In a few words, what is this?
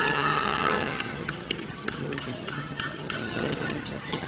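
cheering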